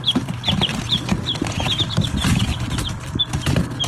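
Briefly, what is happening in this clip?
Newly hatched chicks peeping, many short high peeps in quick runs, with scattered light taps and a faint steady low hum beneath.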